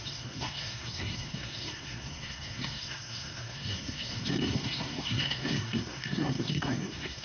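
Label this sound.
animal chirping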